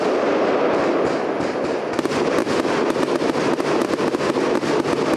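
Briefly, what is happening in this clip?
A fireworks cake (multi-shot battery) firing a rapid, continuous barrage of shots and bursts, dense popping without pause.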